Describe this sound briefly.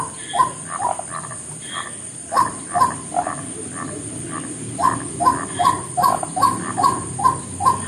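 White-breasted waterhen calling.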